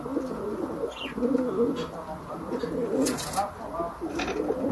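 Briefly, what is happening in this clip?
Several Old Dutch Capuchine pigeons cooing over one another in a steady, overlapping chorus, with a few soft clicks.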